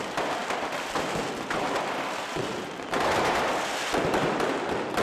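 Hogueras bonfire monuments burning, with dense, continuous crackling and popping of fire and firecrackers; it swells louder a little past halfway.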